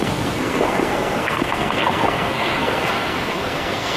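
Sea water and surf washing steadily, with a few faint ticks of water about halfway through.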